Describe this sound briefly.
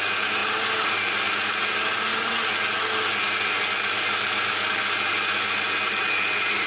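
Countertop electric blender running at a steady pitch, blending garlic and seasonings into a liquid marinade.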